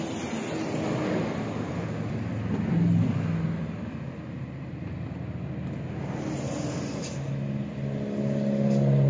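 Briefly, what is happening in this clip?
Diesel engine of a large Mercedes-Benz bus passing close by.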